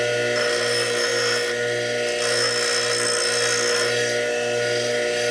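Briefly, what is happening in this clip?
Bench grinder running with a steady motor hum, a steel fuel injector tip pressed against the grinding wheel in repeated passes.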